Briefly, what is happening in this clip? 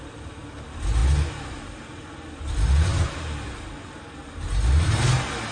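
2006 BMW X3 (E83) straight-six petrol engine idling.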